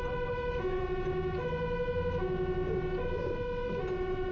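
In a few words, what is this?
siren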